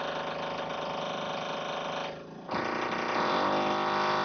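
Electric power drill running steadily, dropping off briefly about halfway through, then starting again louder.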